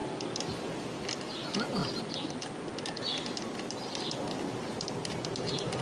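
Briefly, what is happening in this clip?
Garden birds chirping, with a dove cooing, over a steady outdoor background.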